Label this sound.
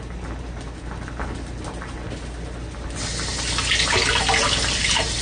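water tap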